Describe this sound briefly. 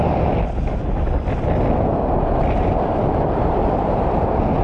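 Steady, loud wind rushing over the microphone of a camera carried in flight under a paraglider.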